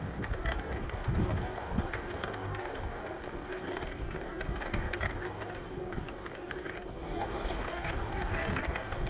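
Shared bicycle rolling over a paving-stone path: a low rumble with frequent small rattling clicks. A faint steady hum joins in about three and a half seconds in.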